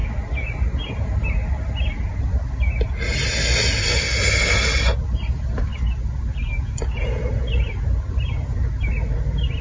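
A long exhale of vape vapour after a hit from a cannabis vape cartridge: a breathy hiss of about two seconds, starting about three seconds in. Faint high chirps repeat about twice a second throughout, over a steady low rumble.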